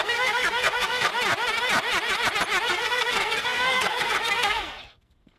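Corded electric hand planer cutting across the end grain of a wooden stump. Its motor whine dips and rises several times a second as the cutter head bites, then stops about four and a half seconds in.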